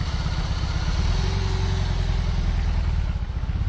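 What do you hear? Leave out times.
BMW R18's 1802 cc boxer-twin engine running at low speed while the motorcycle is slowly turned around.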